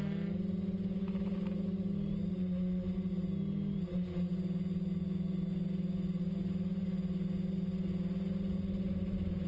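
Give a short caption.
XAircraft X650 V4 quadcopter's motors and propellers humming steadily, heard from the GoPro mounted on the aircraft, the pitch dipping briefly a few times.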